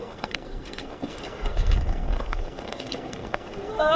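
Outdoor gathering of mourners: faint, indistinct voices and scattered small knocks and shuffles, with a low rumble on the microphone about halfway through.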